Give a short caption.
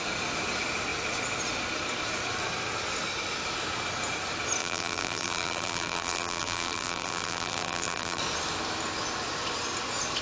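Steady outdoor background din, most like distant road traffic.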